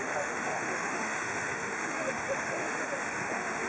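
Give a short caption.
Ground fountain fireworks spraying sparks with a steady hiss and no bangs, while a crowd of onlookers talks.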